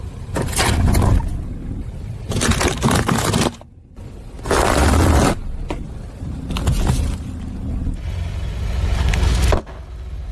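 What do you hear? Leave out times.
Car tyre rolling over and crushing crunchy objects.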